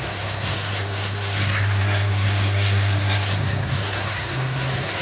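Gloved hand squeezing and turning masala-coated pork pieces in a steel pot: faint soft squelches over a steady low hum that swells in the middle.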